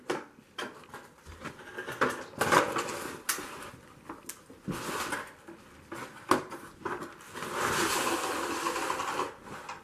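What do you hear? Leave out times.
Scattered knocks, clicks and clatter of junk being handled and shifted.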